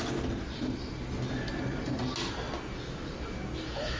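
A small transformer set down on the metal pan of a spring dial scale: two clunks right at the start, then one sharp click a little past two seconds in.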